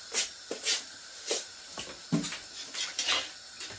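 Fresh green onion stalks being snapped and torn by hand: a quick run of short, crisp snaps, with a duller knock a little over two seconds in.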